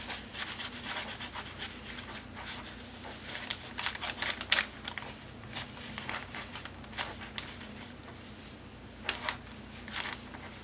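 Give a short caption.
Brush sweeping loose metal leaf flakes across tacky adhesive on a paper journal page.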